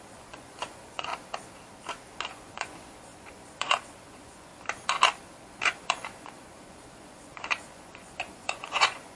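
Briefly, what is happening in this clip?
Small metal spanner clicking and tapping against a brass antenna connector nut and the plastic shell of a drone remote controller as the nut is tightened: irregular sharp clicks, some in quick clusters, with short pauses between.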